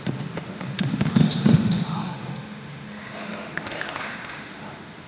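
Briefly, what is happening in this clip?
Basketball bouncing on a wooden sports-hall floor during play: sharp bounces at irregular intervals, with voices calling across the large, echoing hall.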